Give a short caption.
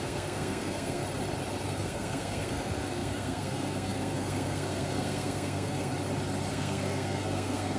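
Borewell drilling rig running with a steady loud drone.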